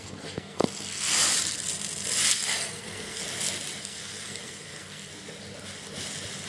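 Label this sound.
pouring granules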